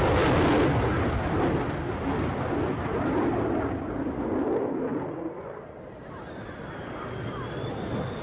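Roar of an F-35C's single Pratt & Whitney F135 jet engine in a high-g display pass. It is loudest at first, eases off over about six seconds, then slowly builds again, with a faint high whine over the last few seconds.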